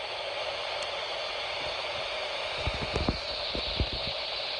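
GRE PSR-100 scanner's speaker putting out a steady rushing hiss while tuned to the 49.830 MHz test signal. A few low handling thumps come about three to four seconds in.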